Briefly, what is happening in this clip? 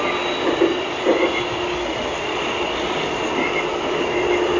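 Lionel O-gauge Acela model train passing close by.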